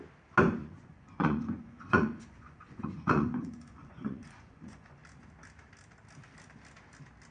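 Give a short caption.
Knocks and clunks of a car's front wheel being fitted by hand.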